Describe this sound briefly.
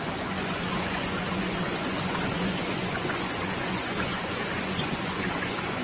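Mountain valley stream running over rocks: a steady rush of water.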